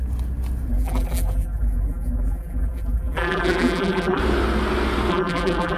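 Low, steady rumble of drag cars' engines idling, heard through a live-stream feed. A wider rushing noise comes in about three seconds in and holds steady.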